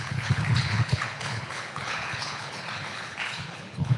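Audience applauding: a round of scattered clapping that slowly tapers off.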